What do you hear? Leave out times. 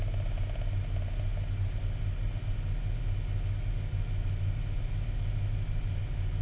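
Fire engine's engine and road noise droning steadily inside the cab.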